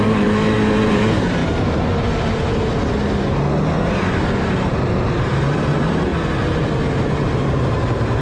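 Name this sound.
snowmobile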